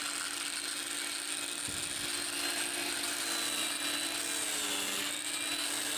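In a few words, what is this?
angle grinder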